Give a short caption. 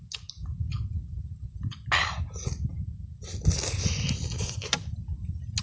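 Close-miked eating: a man biting and chewing boiled chicken, with short wet mouth clicks and smacks and several brief noisy bursts. A steady low rumble runs underneath.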